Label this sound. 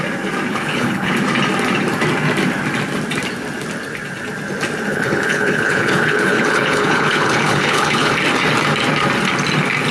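model train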